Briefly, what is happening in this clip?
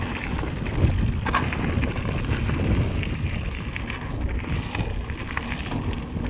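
Cannondale Scalpel mountain bike being ridden down forest singletrack: tyres crackling over the dirt, and the chain and bike parts rattling with scattered clicks and a few sharper knocks. Steady wind rumble runs on the action-camera microphone.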